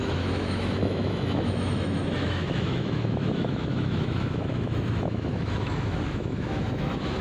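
Steady traffic noise from a slow-moving motorcycle: its engine running and wind buffeting the microphone, with the low drone of large trucks' engines running close alongside.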